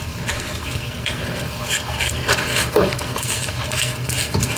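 A new catalytic converter being handled: a few faint metallic clicks and taps, the sharpest about three seconds in.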